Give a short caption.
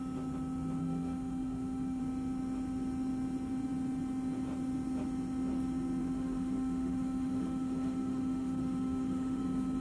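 Inside an ALe642 electric multiple unit pulling away and gathering speed. A steady electrical hum is heard, with a fainter motor whine that rises slowly in pitch.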